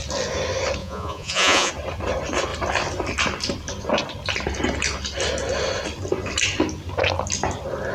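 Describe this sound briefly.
Close-miked eating: a person chewing mouthfuls of rice and beef curry, with a steady stream of small wet mouth smacks and clicks over a faint low hum.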